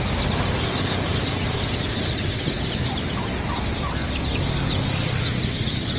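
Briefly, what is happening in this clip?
A large flock of baby chicks peeping without pause, a dense chorus of short, high cheeps, with a low rumble underneath.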